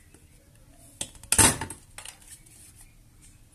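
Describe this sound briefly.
Sharp clicks and knocks of a tool prying and tapping at a sealed plastic power-adapter case to open it. The strikes come scattered.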